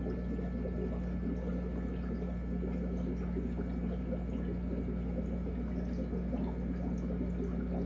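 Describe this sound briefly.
Aquarium aeration running: water bubbling and dripping over a steady low hum of the tank's equipment, with a few sharp clicks.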